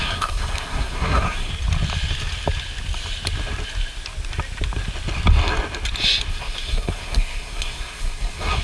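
Wind rumbling on a body-worn camera's microphone, with scattered clicks and knocks from rope-course climbing gear on steel cables and one heavier thump about halfway through.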